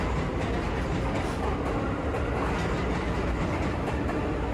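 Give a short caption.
R46 subway train pulling out of the station and passing close by, its wheels clacking over the rail joints as it gathers speed.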